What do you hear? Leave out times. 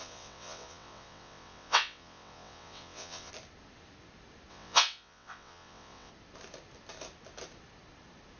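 Go stones snapped down one at a time onto a wooden go board.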